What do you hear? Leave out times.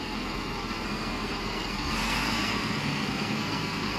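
Heavy diesel engines running, from the big farm tractor and the transport truck.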